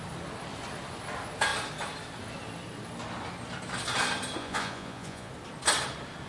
Place du Capitole, Toulouse, France - Work in Progress
Work in Progress, Bird, trafic car, Metallic Sound
captation Zoom H4n4